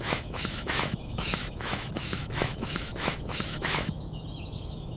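Rhythmic rustling strokes at a flocked air bed, about three a second, stopping about four seconds in. Faint bird chirps follow.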